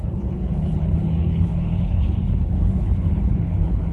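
Steady low rumble of a car with its engine running, heard from inside the cabin, with a steady low hum under it.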